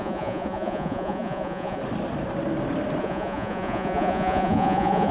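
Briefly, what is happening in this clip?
A two-car tram set rolling past close by on street rails.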